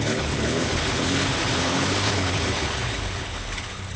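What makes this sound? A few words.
car engine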